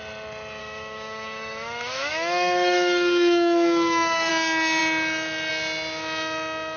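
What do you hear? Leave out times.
Electric motor of an R/C F-16 jet model in flight: a steady high whine with many overtones.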